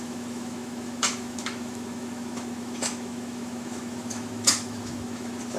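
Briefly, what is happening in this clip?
Room tone: a steady low hum with a few scattered sharp clicks.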